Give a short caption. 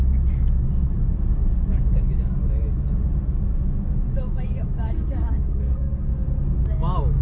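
Car interior noise while driving: a steady low rumble of road and engine, with scattered small knocks from the road surface and indistinct voices now and then.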